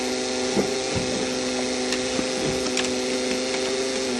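Starter motor of a stalled 1982 Toyota Cressida whirring steadily as the key is held to restart the engine, which does not catch; the whir winds down and stops near the end.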